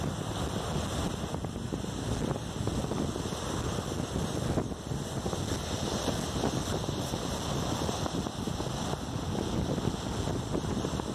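Wind buffeting the microphone over the steady rush of ocean surf breaking on the shore.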